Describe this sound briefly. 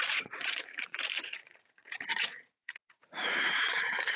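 A plastic storage basket scraping out from under a counter, with plastic food canisters knocking.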